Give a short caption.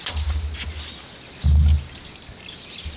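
Handling sounds from a tent being pitched.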